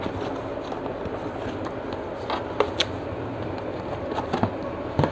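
Cardboard box flaps being pulled open by hand: scattered cardboard rustles and scrapes, with a few sharp crackles around the middle and again near the end, over a steady hiss.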